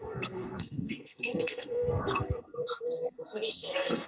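A bird cooing: a low, held tone repeated with short breaks, starting about one and a half seconds in, over faint room noise and small clicks.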